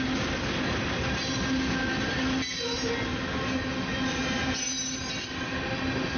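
Freight train of refrigerated boxcars rolling steadily past at a level crossing: continuous rumble and rattle of steel wheels on the rails. High-pitched wheel squeal rises about two and a half seconds in and again about four and a half seconds in.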